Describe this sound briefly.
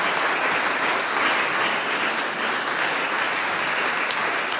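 Congregation applauding.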